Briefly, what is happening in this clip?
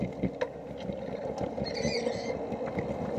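A motor vehicle running steadily as it travels along a street: a continuous drone over rumbling road noise.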